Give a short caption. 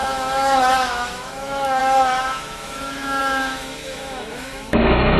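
Snowmobile engines. First a sled runs at a distance, its pitch wavering up and down as it works through deep powder.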